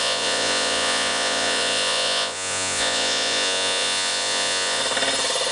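Electric grinder grinding the edge of a steel plate: a steady grinding hiss with a whine, easing briefly about two seconds in as the pressure comes off.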